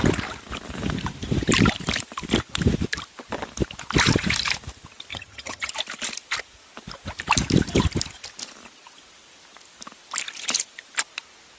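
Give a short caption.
Kayak paddling.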